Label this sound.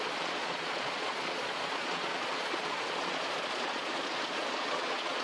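river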